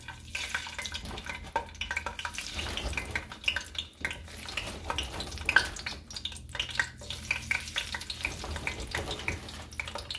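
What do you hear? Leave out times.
Steak-cut fries sizzling and crackling in canola oil at frying heat (about 350°F) in a cast iron frying pan as they are slid in one at a time.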